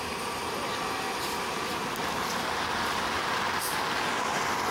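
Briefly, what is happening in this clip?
Steady road traffic noise on a city street, with vehicles passing close by and people talking in the background.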